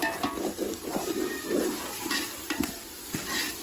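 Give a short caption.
Perforated metal ladle scraping and knocking irregularly against a metal pot while stirring an onion-tomato masala frying in oil, with a sizzle underneath.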